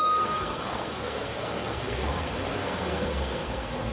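A thin, steady high beep that stops within the first second, followed by quiet room noise with a faint low rumble starting about halfway through.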